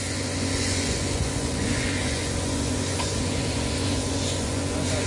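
Steady workshop background noise: an even motor hum with a hiss over it, with no marked changes.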